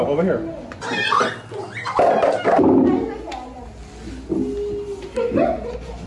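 Indistinct voices of people and children talking, with a sharp knock a little past one and a half seconds in.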